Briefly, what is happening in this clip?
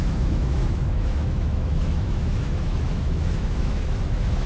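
Harbour ferry under way: a steady low rumble of engine and churning wake water, with wind buffeting the microphone.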